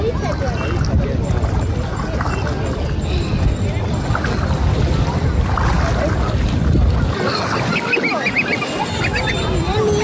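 Wind buffeting the microphone over water sloshing and splashing around people wading in shallow water, with scattered voices of bathers. The rumble of the wind drops away briefly near the end.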